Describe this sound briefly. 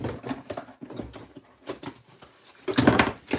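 Cardboard box packaging and plastic-bagged parts being handled while a boxed RC car is unpacked.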